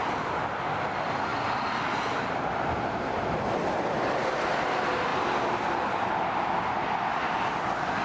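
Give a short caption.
Steady road traffic noise from lorries and cars driving past on a main road: tyre roar and engine noise, swelling a little as vehicles come by.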